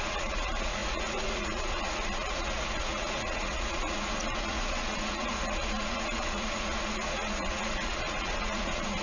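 Steady background hiss with a faint thin high whine running through it, and no distinct events.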